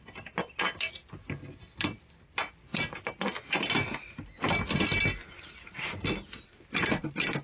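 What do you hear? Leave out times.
Irregular metallic clicks, clinks and scrapes of bolts and a small hand tool being worked along a Vantech P3000 rack's metal side rail on a truck bed, as the mounting holes are lined up.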